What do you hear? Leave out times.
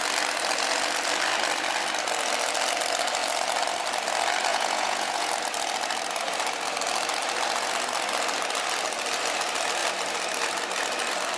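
Engine of a two-wheel-drive 2.6-ton class pulling tractor running steadily while the tractor drives slowly across the dirt track.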